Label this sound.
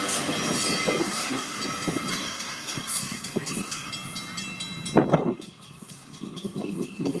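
freight train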